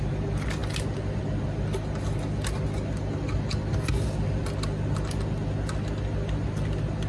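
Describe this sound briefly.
Small clicks and taps of a hand screwdriver driving screws into a plastic mounting bracket.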